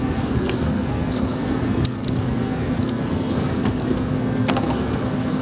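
A motor running steadily, a constant low hum under a rushing noise, with a few light clicks and knocks of handling scattered through.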